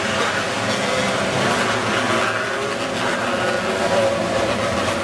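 Several winged sprint car engines running hard together as the pack races around a dirt oval: a loud, steady, blended engine drone.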